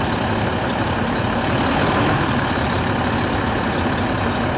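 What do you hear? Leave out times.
Fire engine's diesel idling steadily.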